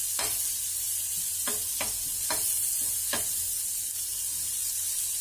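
Crushed garlic sizzling steadily in melted butter in a frying pan as it is sautéed, stirred with a steel spoon that clicks against the pan five times in the first three and a half seconds.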